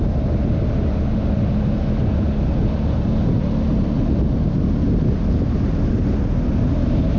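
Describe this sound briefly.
Steady wind rush buffeting a helmet-mounted action camera's microphone at riding speed. Beneath it, a BMW R 1250 GS's boxer-twin engine runs steadily.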